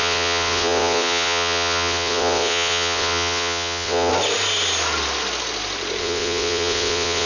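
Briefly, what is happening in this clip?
1992 Toyota MR2's 2.0-litre turbo four-cylinder engine running.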